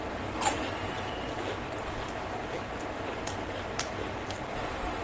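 Close-miked eating sounds from hand-eaten rice and curry: chewing and wet mouth clicks, with one sharp smack about half a second in and two smaller clicks a few seconds later, over a steady low hiss.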